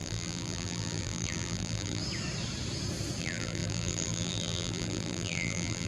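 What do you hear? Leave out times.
Forest ambience: a steady low background noise with scattered bird calls, several short whistles sliding downward and a few thin high chirps.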